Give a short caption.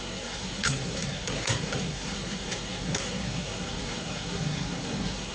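A handful of sharp taps as a cat's paw strikes a computer monitor screen.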